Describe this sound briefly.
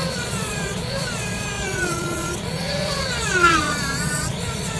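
Handheld rotary tool with a small grinding wheel, whining as it grinds the plier jaws of a steel multitool. Its pitch wavers up and down again and again, and the going is slow on metal that is really hard.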